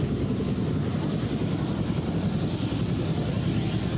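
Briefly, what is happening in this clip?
A steady low engine drone under the chatter of a crowd.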